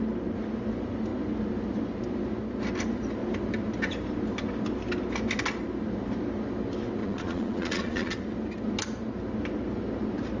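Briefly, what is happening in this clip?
Pliers and a prying tool clicking and scraping against the thin pressed-metal body of a vintage toy truck as its tabs are bent and parts worked loose.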